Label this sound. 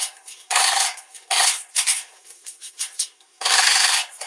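hand tool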